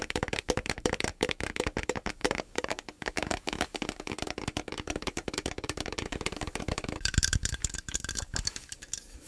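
Quick, irregular tapping and rattling on a lidded metal tin held close to the microphone. Near the end the sound turns brighter, with a faint ring.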